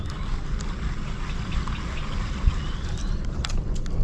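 Steady trickling of water, with a faint rising whistle about three seconds in and a sharp click shortly after.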